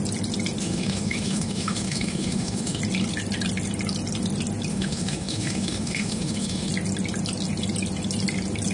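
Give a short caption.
Reef aquarium water trickling and dripping steadily, with many small drips and bubbles over a faint, steady low hum.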